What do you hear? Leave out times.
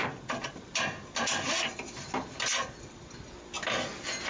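Irregular metallic knocking, clinking and scraping as steel retaining clips are worked off a truck's parking brake cables and the cables are pulled free along the frame rail. A couple of the knocks leave a short metallic ring.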